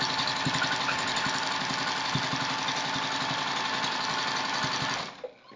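Juki sewing machine stitching a straight quilting line through a quilt, running steadily at speed, then stopping abruptly near the end, followed by a few faint clicks.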